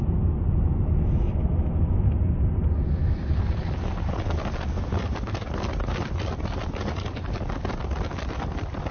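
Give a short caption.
Loud, steady rush of storm wind on the microphone, with no clear pitched sound in it.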